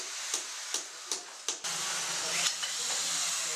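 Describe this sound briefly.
A small electric motor running with a loud rushing hiss.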